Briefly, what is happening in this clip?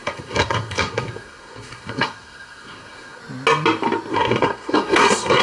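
Metal pressure cooker lid clattering and clicking against the pot as it is fitted and locked on, in two bouts of rapid knocks.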